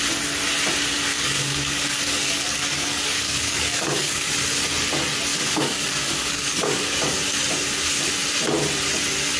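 Blanched grated carrots frying in ghee in a nonstick wok with a steady sizzle, stirred with a silicone spatula. In the second half there are several sharp knocks and scrapes of the spatula against the pan.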